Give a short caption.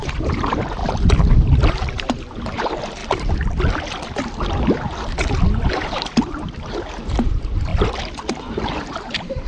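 Kayak paddle strokes on calm water: soft splashes and dripping from the blades.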